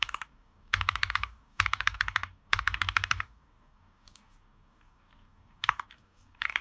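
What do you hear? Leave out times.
Rakk Pirah Plus mechanical keyboard with Gateron Mountain Top switches being typed on, giving a poppy clack on each keystroke.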